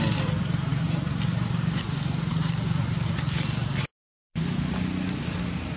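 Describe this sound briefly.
A motor vehicle's engine running steadily nearby as a low hum.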